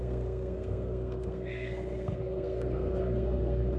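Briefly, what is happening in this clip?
A fishing boat's engine running at a steady pace.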